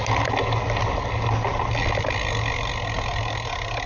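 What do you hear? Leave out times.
Cyclocross bicycle being ridden over rough ground.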